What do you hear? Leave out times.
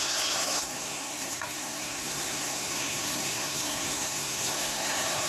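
Bandsaw running steadily.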